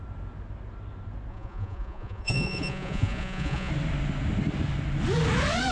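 FPV quadcopter starting up on the ground: after a low background rumble, a short beep sounds and its motors start, idling with a steady hum. About two-thirds of the way in, the motor whine climbs and dips in pitch as the throttle is pushed for take-off.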